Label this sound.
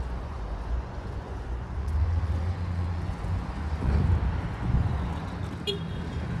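car traffic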